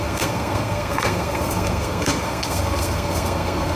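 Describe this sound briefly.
Cardboard trading cards being dealt off a hand-held stack one at a time, each giving a short, sharp click as it is slid off and set down, about six at uneven intervals over a faint steady room hum.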